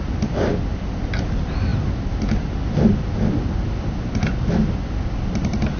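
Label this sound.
computer mouse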